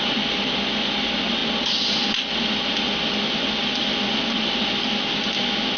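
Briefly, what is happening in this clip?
TIG tacking thin-walled steel tube with an Eastwood TIG200.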